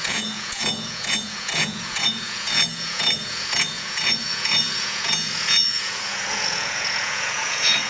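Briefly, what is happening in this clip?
Electric angle grinder fitted with a hoof-trimming disc, its motor running with a steady high whine while the disc scrapes against a cow's hoof in many short strokes.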